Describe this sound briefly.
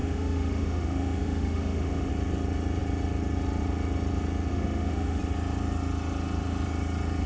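An engine idling steadily.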